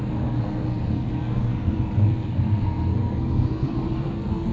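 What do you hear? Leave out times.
Bus engine and road noise heard from inside the passenger cabin as the bus drives.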